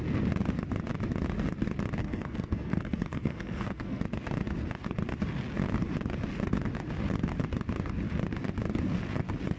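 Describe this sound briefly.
Aerial fireworks display firing a dense, continuous barrage of shell bursts and reports, with no gaps between them.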